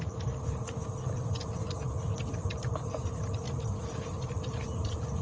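Small, irregular clicks and scrapes of a knife cutting into a boiled pork head, over a faint steady hum.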